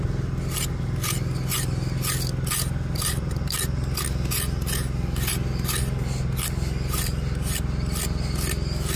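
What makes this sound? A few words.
scraping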